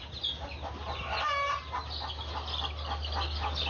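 Young free-range chicks peeping in short high chirps as they are handled, with one louder, longer call about one and a half seconds in. A steady low hum runs underneath.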